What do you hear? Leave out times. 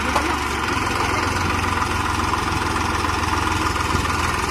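Massey Ferguson DI diesel tractor engine running under load while its rear scraper blade drags soil.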